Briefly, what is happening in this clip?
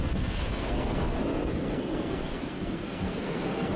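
Small waves breaking and washing in over a stony beach.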